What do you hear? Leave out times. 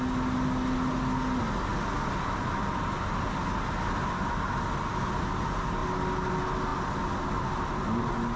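BMW M4 Competition's twin-turbo inline-six running steadily at cruise, over continuous tyre and road noise.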